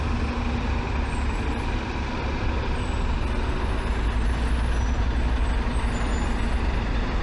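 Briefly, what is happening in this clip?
New York City Transit bus engine running and pulling away amid street traffic, a steady low rumble.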